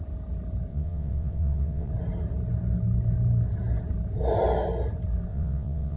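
A man's short, forceful exhale of effort about four and a half seconds in, as he presses a dumbbell overhead, over a steady low rumble.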